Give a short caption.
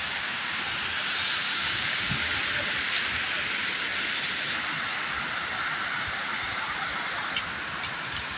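Steady rush of falling water from a large waterfall.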